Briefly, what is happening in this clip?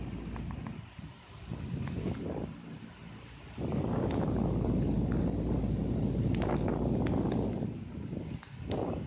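Loud low rumbling noise on the microphone that comes and goes in long gusts, with a few sharp clicks.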